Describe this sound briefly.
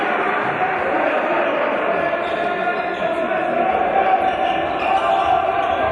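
Handball bouncing on the wooden court of an echoing sports hall, with thuds of play, under constant overlapping voices of players and spectators.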